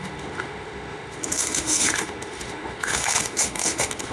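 A plastic toy slime bottle being opened: crinkly crackling and tearing of its seal in two short bursts, the first about one and a half seconds in, the second about three seconds in.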